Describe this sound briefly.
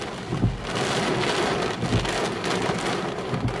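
Heavy wind-driven rain from a severe thunderstorm squall line pelting a car, heard from inside as a loud, steady rush with many sharp drop impacts on the glass.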